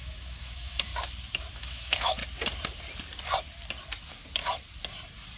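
Metal spatula scraping and clinking against a wok, stirring sliced tomatoes into frying onions, garlic and chilli, with a faint sizzle. The strokes come irregularly, about ten of them.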